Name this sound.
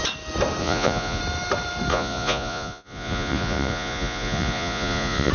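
machine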